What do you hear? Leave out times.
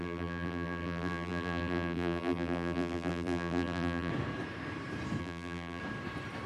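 Double-stack intermodal container train rolling past.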